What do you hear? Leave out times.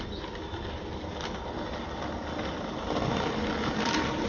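00 gauge model train running on its track: a steady electric motor whirr with wheels clicking over the rail joints.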